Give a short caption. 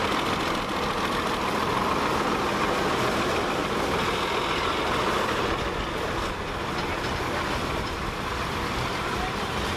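Cummins diesel engine in a classic Ford two-wheel-drive pulling truck idling steadily as the truck creeps along.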